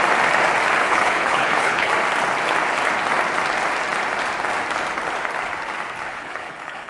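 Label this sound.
applause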